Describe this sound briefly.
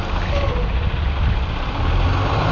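Garbage truck's 330 hp Cummins ISL diesel running while a warning alarm beeps, alternating between two pitches, as the McNeilus body's tailgate is lowered.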